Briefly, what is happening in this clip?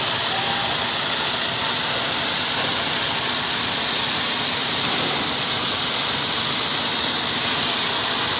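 Steady, even noise of heavy machinery at work: a crawler crane running as it hoists a precast concrete bridge girder.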